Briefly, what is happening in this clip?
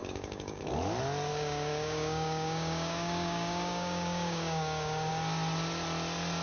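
ECHO PAS2620 power head's small two-stroke engine driving an articulating hedge trimmer attachment through shrubs, held at steady full throttle.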